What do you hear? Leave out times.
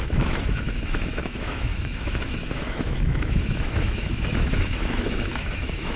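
Bird Aeris mountain bike descending a dirt forest trail: knobbly tyres rumbling over the ground.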